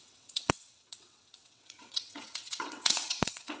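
Cumin seeds, dried red chillies and whole spices crackling in hot ghee and oil in a steel frying pan: scattered pops and ticks with two sharper clicks, a sign that the tempering (tadka) has crackled and is ready.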